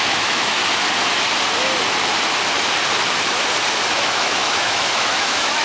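Ocean surf breaking and washing over the shallows at the water's edge: a steady, loud rush of water noise with no pauses.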